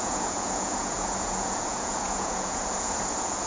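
Steady background noise, an even hiss with no distinct events or pitch, in a pause between recited phrases.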